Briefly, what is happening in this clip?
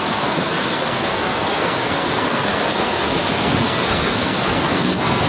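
Steady rushing of river water, getting slightly louder as it goes on.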